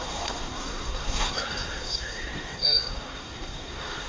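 A cast with a baitcasting rod and reel: a quick swish of the rod about one and a half seconds in, then the faint whir of the reel's spool paying out line for about a second. A light click comes before it, and a bird chirps briefly.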